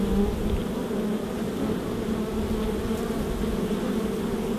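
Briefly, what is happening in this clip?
Many honey bees buzzing together at a hive entrance: a steady, even hum.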